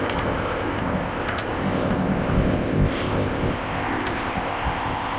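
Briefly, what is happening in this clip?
Steady rush of wind over an action camera's microphone, mixed with the rolling noise of bicycle tyres on a paved trail, as the bike rides along at speed.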